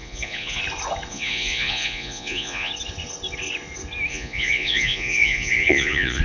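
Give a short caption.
Many birds chirping and singing at once in the bush.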